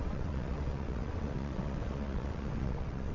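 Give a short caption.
Steady low rumble of a vehicle driving, engine and road noise without change.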